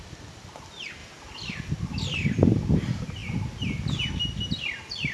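A bird singing a run of quick, down-slurred whistled notes, about two a second, starting about half a second in. Under it is a louder, uneven low rumble on the microphone.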